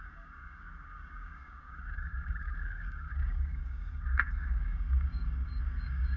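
Wind rushing over an action camera's microphone in paraglider flight: a steady low rumble that grows louder about one and a half seconds in, with one sharp click a little past halfway.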